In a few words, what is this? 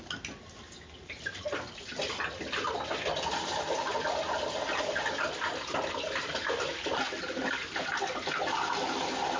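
pouring liquid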